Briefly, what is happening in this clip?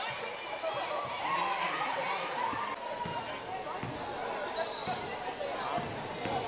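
A basketball being dribbled on a hardwood gym floor, among echoing voices of players and spectators.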